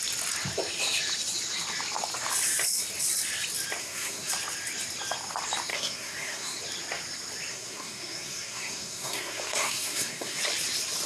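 Steady high-pitched chorus of summer insects, with scattered small clicks and knocks of food and utensils being handled. A sharper knock about nine seconds in is the loudest sound.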